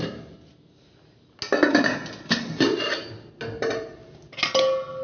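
Stainless steel plates, lids and cooking pots clinking and clattering as food is served out, with a sharp knock near the start. A steel plate or lid rings on briefly about four and a half seconds in.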